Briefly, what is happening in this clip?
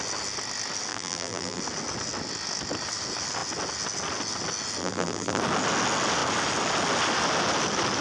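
Heavy wind rushing over the microphone with vehicle and road noise underneath, from riding in an open vehicle at highway speed.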